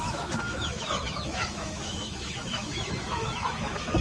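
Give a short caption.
Chickens clucking on and off in a farmyard, with a few louder calls.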